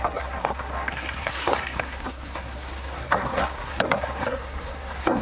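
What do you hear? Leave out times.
Milkshake being stirred in a vessel: liquid sloshing and splashing with irregular knocks of the stirring utensil against the container, over a steady low hum.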